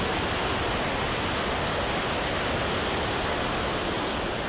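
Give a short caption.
Rushing airflow and engine noise heard from a camera riding on an RC turbine jet in flight.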